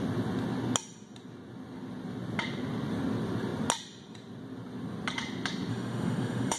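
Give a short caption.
Torque wrench ratcheting and clicking as the main bearing cap bolts of a 7.3 Powerstroke block are tightened to 96 foot-pounds.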